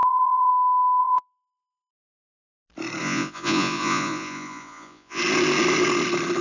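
A steady 1 kHz test-tone beep for about a second and a half that cuts off suddenly. After a short silence come two long animal roars, each about two seconds.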